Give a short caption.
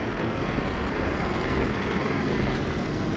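Tractor diesel engines running during snow clearing with front loaders and a blade, first heard steadily from inside the cab.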